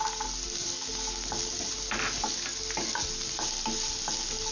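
Vegetables sizzling in hot oil in a nonstick kadai, with a wooden spatula scraping and knocking against the pan as they are stir-fried: a steady hiss with frequent short clicks.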